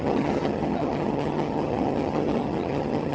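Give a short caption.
Vintage New York City subway train running at speed, a steady rumble of wheels on the rails with a low hum underneath.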